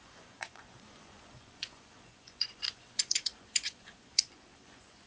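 Small metal brake parts clicking and clinking against each other as a brake pad post, washers and nut are fitted to a cantilever brake arm by hand. The clicks are scattered and light, and come thickest between about two and a half and four and a half seconds in.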